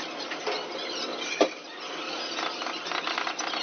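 A sharp metal clank with a short ring about halfway through, over scattered high squeaks and clicks, as a stainless-steel kitchen exhaust hood and its steel prop pole are handled.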